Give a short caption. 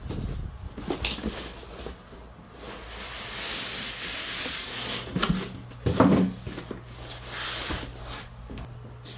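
Cardboard box being opened and unpacked by hand: cardboard sliding and scraping, foam packing rubbing, and scattered light knocks on the bench.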